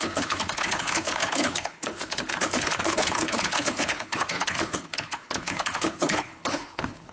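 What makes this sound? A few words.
mechanical keyboard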